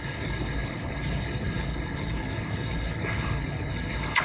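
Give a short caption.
Steady, high-pitched chorus of insects.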